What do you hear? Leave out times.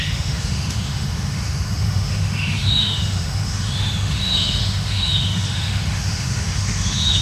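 Many short bird chirps and calls, repeated all through, over a steady low rumble.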